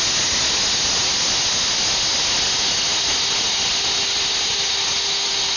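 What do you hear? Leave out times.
Electric blade coffee grinder running, grinding whole black peppercorns.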